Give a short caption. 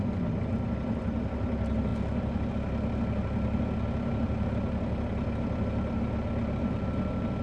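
Caterpillar C13 ACERT diesel engine of a 2007 MCI D4500CL coach, heard from inside the bus, running steadily.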